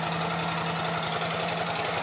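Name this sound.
motorcycle engine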